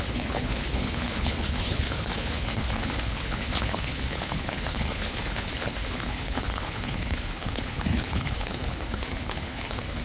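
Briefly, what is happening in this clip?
Rain falling steadily, with many small individual drop ticks, over a steady low rumble.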